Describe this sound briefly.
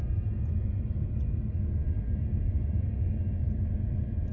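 Claas Lexion combine harvester driving on the road at speed, heard from the cab: a steady low rumble with a faint steady whine above it.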